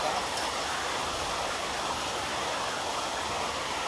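Steady, even rushing hiss of heavy rain, loud and unbroken.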